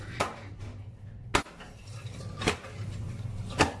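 Kerala parotta dough slapped down onto a granite countertop four times, about once a second, as it is flung and stretched thin.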